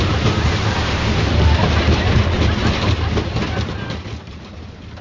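Wooden roller coaster train rumbling along its track into the station, with people's voices over it. The sound fades away over the last second or so.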